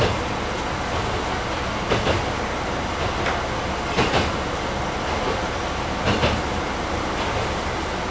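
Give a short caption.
Diesel railcar of the Hitachinaka Seaside Railway Minato Line running along the line, heard from inside the car.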